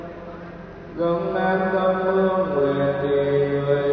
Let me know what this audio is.
Soundscapes > Other
Buddist Temple - Bai Dinh Pagoda, Vietnam
Recording of a buddist monk singing in Bai Dinh Temple, Vietnam. 7/1/25